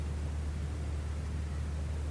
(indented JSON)
{
  "title": "Niaqornat, Grønland - Bygdelyde",
  "date": "2013-06-18 22:15:00",
  "description": "The ambiance and dog sounds of the small village Niaqornat in the late evening. Recorded with a Zoom Q3HD with Dead Kitten wind shield.",
  "latitude": "70.79",
  "longitude": "-53.66",
  "altitude": "18",
  "timezone": "America/Godthab"
}